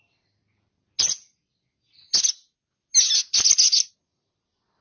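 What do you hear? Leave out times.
Olive-backed sunbird calling.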